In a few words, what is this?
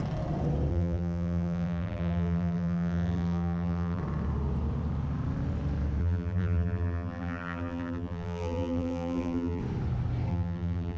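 car engine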